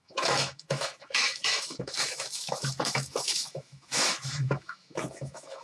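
Plastic shrink-wrap on a sealed cardboard hockey card box crinkling and tearing as it is cut open and pulled off, in a run of irregular crackles and rips.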